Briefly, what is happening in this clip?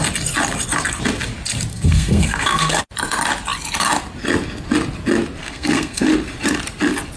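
Thin sheet ice being bitten and chewed.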